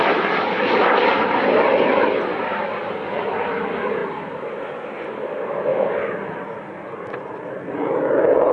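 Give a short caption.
Jet engines of an RAF Panavia Tornado passing overhead.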